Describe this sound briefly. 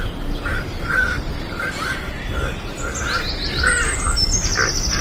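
Songbirds singing outdoors.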